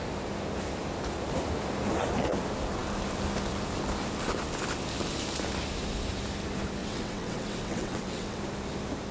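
Footsteps and rustling through leafy forest undergrowth over a steady outdoor background hum, with one short rising call about two seconds in.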